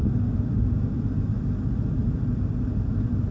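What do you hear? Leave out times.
Gusty wind buffeting the microphone in a steady low rumble.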